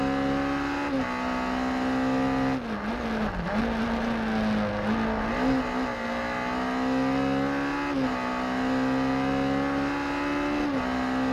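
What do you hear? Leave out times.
BMW M3 rally car engine running hard at high revs, heard from inside the cabin.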